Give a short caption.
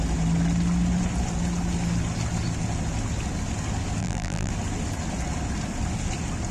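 Water pouring steadily from a spout in a stone wall, splashing onto rocks and trickling away along a stone channel.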